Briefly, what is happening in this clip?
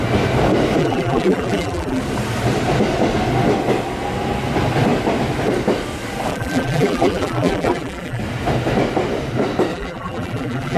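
JR West limited-express electric train pulling out of the platform.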